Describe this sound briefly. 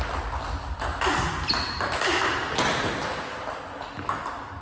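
Table tennis balls being struck by bats and bouncing on the table one after another, a continuous string of sharp pings and clicks as in a fast practice drill.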